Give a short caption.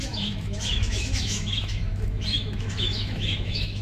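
A budgerigar colony chattering, with many short chirps and squawks overlapping without a break, over a steady low hum.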